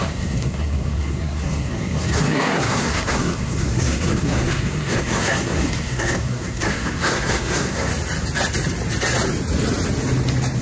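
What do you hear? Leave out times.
Fire hoses spraying water onto burning debris and a burning pickup truck: a steady rushing hiss of water stream, fire and steam over a low steady engine drone.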